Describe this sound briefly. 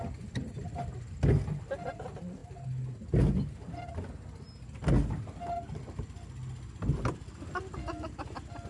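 Low wind rumble on the microphone aboard a pedal boat.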